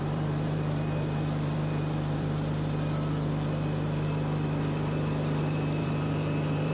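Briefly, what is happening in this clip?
Wood-Mizer LT40 Wide portable band sawmill running steadily as its band blade saws lengthwise through an American beech log.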